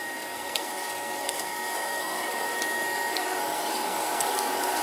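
Steady machine-like hum carrying a few held whining tones, growing slowly louder, with a few faint ticks over it.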